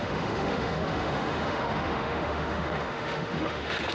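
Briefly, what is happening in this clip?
Small sea waves washing over a wet concrete and rock shoreline, with wind on the microphone. A few short, sharp knocks and taps stand out over the wash.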